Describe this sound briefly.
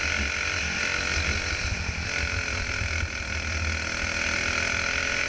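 Single-cylinder four-stroke clone engine of a dirt-track racing kart running at race speed, heard from on board.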